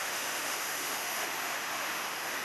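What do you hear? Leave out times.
Engine-driven farm feed machinery, a corn crusher and a feed mixer, running steadily.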